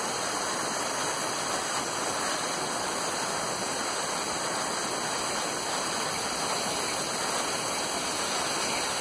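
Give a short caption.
PrimeWeld plasma cutter at 45 amps cutting through a steel I-beam.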